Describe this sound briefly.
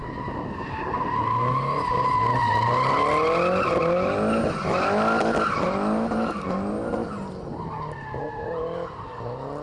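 Car drifting.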